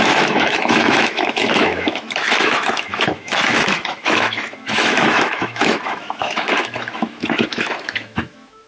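Crumpled newspaper rustling and crackling as it is stuffed by hand into a cardboard box as packing padding; it stops shortly before the end.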